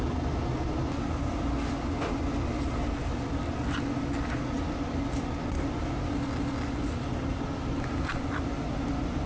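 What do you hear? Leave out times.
Cleaver slicing onion on a wooden cutting board.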